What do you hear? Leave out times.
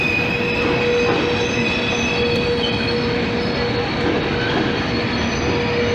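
Frecciabianca passenger train pulling into the platform: a steady rumble of coaches rolling past.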